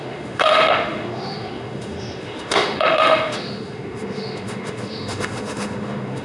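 Knife cutting a bitter gourd on a wooden chopping board: a sharp knock with a short ring about half a second in, and three more close together about two and a half seconds in. Then comes a run of faint, quick clicks as the blade slices through the gourd.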